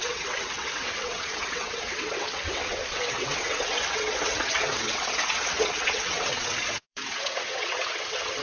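Water pouring steadily from a spout in a stone wall and splashing into a pool below: a small artificial waterfall. It drops out for a moment near the end.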